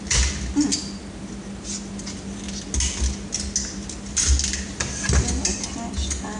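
Irregular clicks, scrapes and light clatter of hard plastic and metal parts being worked loose by hand as a deflection yoke is pulled off a CRT monitor's tube neck. A steady low hum runs underneath.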